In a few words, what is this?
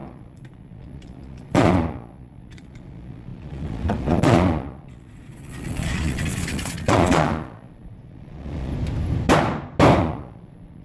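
gunshot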